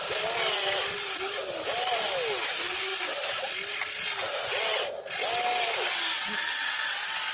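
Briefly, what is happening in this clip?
Electric motors of a toy RC excavator whining, the pitch rising and falling over and over as the boom and bucket move.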